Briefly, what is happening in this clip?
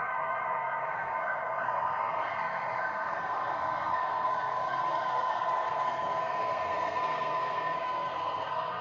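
Model diesel locomotive running past with its grain cars: a steady hum with several held tones, with whir and clatter from the running gear, getting slightly louder as it passes.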